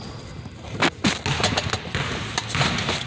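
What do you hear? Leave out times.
Handling noise from a phone being moved and set up.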